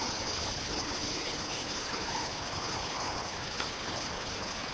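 Steady outdoor background: a high-pitched hiss over a low rustling noise, with a few faint chirps about two seconds in and a single sharp click near the end.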